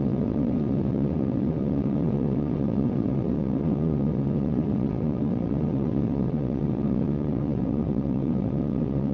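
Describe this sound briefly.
Airbus A320-232 jet engines (IAE V2500) at takeoff power, heard inside the cabin as loud, steady engine and rushing-air noise with a few faint steady tones.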